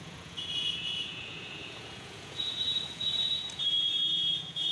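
Road traffic with a steady low rumble and repeated high-pitched horn blasts, several in a row, each about a second long.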